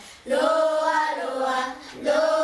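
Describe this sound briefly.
A group of children singing a hymn together, clapping along.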